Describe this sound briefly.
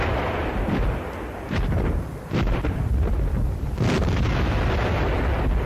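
Heavy artillery fire: a long series of cannon shots and shell bursts, each a sudden blast trailing off into a rumble.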